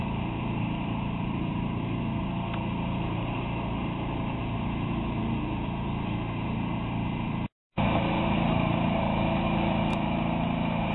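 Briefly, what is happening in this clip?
Engine of a towable concrete mixer trailer running steadily as it turns the drum and concrete is discharged down the chute.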